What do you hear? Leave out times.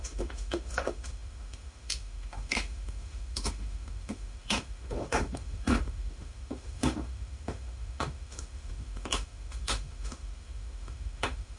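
Small hand tools working inside an opened iPhone XS Max: scattered light clicks and taps of a precision screwdriver and a spudger on tiny screws, metal brackets and flex connectors.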